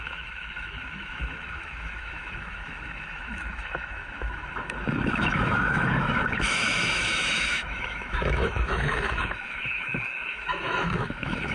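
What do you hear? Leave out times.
Scuba diver's regulator breathing, heard underwater.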